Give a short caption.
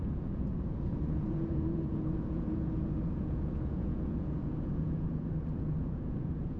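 Steady low rumble and drone of a running vehicle engine in motion.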